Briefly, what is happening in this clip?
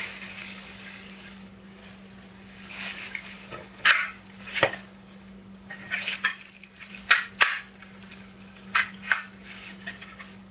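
Plastic bag and bubble wrap crinkling and rustling as packaging is pulled off a scale accessory.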